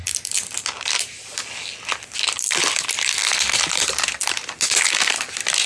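Thin plastic wrapping crinkling and tearing as it is peeled off a Mini Brands capsule ball, a dense run of crackles that grows louder about halfway through.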